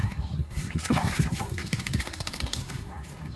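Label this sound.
water splashing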